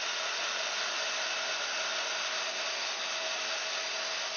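Steady, even hiss with a faint steady hum and no distinct events: background noise.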